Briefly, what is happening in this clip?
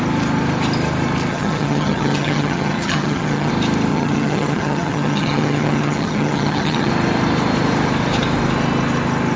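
An engine running steadily at idle, an even low hum, with a few faint clicks.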